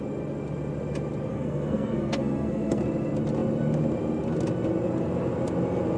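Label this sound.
truck engine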